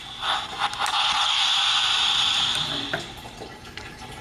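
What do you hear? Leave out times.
Battery-powered Trackmaster Spencer toy engine running on plastic track: a steady motor whine with fast wheel clatter, and a few sharp clicks.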